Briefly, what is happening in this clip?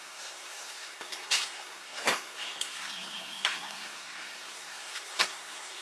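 Cloth being handled and laid out: faint rustling of fabric with scattered light clicks and taps.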